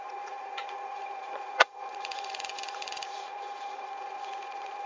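Brake caliper slider bolts being threaded in by hand, with a single sharp metallic click about one and a half seconds in and a brief run of fast ticking just after it, over a steady high hum.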